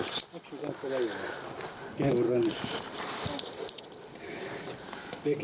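Short snatches of voices in three brief bursts, with a few sharp knocks and rustles between them from people scrambling over grass and rock.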